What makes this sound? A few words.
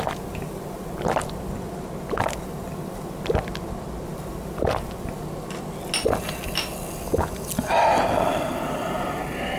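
gulping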